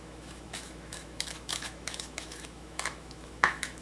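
Table knife scraping and tapping against a glass mixing bowl as egg yolk is cut into a crumbly flour-and-butter dough: scattered light clicks and scrapes, the loudest about three and a half seconds in.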